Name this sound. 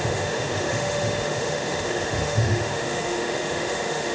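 machinery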